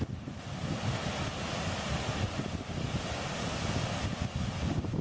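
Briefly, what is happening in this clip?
Water pouring over a dam spillway in a steady rush, with wind buffeting the microphone.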